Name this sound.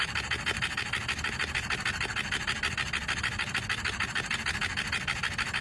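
dog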